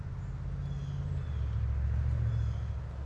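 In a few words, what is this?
road traffic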